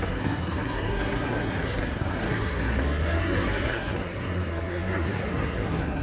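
Hero Xpulse 200's single-cylinder engine pulling away and accelerating, its pitch rising about two and a half to three and a half seconds in, over a steady rush of road and wind noise.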